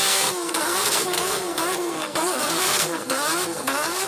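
Acura NSX V6 engine revved through its exhaust in quick throttle blips, the pitch rising and falling about twice a second.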